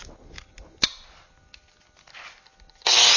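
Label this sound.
power tool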